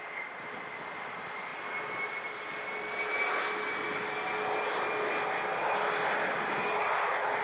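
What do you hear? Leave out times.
Gulfstream business jet's twin turbofan engines.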